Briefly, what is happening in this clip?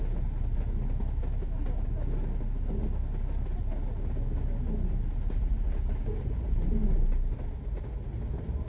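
A bus in motion, heard from inside: a steady low rumble of engine and road noise.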